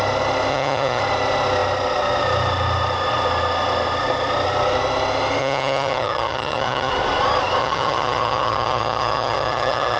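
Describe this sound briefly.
Motorcycle engine running under way, its pitch climbing.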